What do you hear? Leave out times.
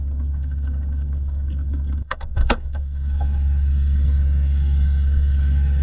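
Idling vehicle engine, a steady low hum. Several sharp clicks and knocks come through it.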